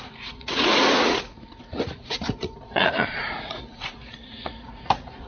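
Cardboard shipping box being pulled open by hand: a loud tearing rip about half a second in, then the flaps and packing foam rustling and scraping, with scattered knocks.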